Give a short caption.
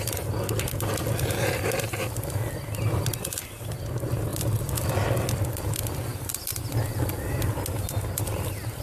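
Wood campfire crackling, with irregular sharp snaps and pops over a steady low rumble.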